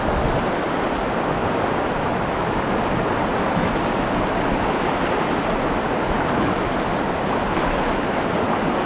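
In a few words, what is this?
river rapids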